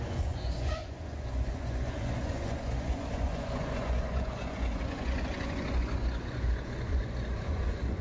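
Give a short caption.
Large decorated tour buses running, a heavy low rumble throughout.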